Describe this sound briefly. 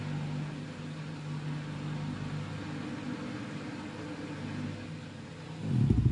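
Candy front-loading washing machine in its rinse, its motor humming steadily as it turns a drum holding a high level of water and an overloaded wash.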